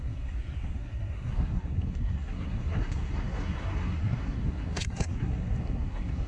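Wind rumbling on the microphone during a fast mountain-bike descent on a dirt trail, with tyre and bike noise mixed in; two sharp clicks a little past halfway.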